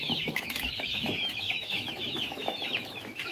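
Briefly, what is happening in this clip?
A flock of young chicks peeping constantly, a dense chorus of many overlapping high chirps.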